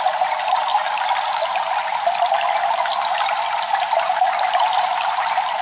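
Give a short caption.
Running water trickling and splashing steadily into water.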